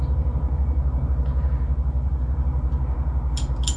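A steady low machine hum with a fast, even pulsing. Late on, a few sharp metallic clinks as vise-grip pliers and small metal parts are handled.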